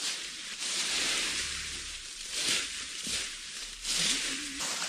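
Leaves rustling in repeated handfuls, a little under one a second, as leaves are stripped from branches by hand.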